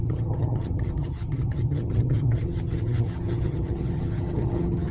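Flat paintbrush stroking craft paint through a plastic stencil onto a fabric apron: faint, quick rubbing strokes, about six a second.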